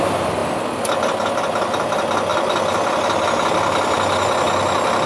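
A 485-horsepower Mack diesel engine in a 2008 Mack CXU613 truck idling steadily, with a single sharp click about half a second in.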